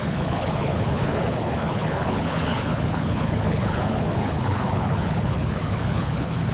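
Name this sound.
background noise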